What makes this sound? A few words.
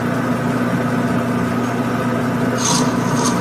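lathe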